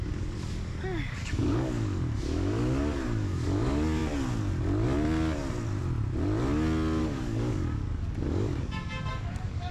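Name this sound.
motorcycle engine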